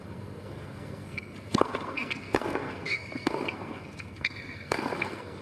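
A tennis rally on a hard court: sharp racket-on-ball strikes and bounces about once a second, with short sneaker squeaks between the shots.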